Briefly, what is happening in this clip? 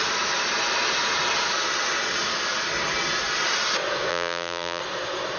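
A gas torch roaring steadily as it heats the seized hoist-cylinder push rod fitting. It cuts off suddenly.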